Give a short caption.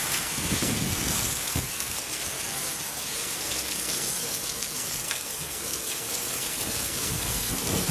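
Heavy rain pouring steadily in a thunderstorm, with several low rumbles of thunder.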